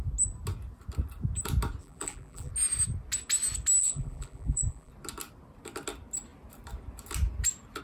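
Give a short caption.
Great tit hammering sunflower seeds with its bill on a feeder tray: irregular sharp taps and cracks as it splits the shells.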